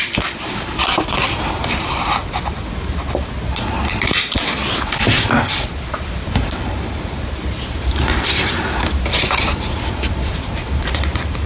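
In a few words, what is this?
hole punch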